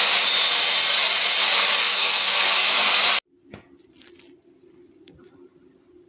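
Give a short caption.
Handheld angle grinder with its disc grinding into a metal bar.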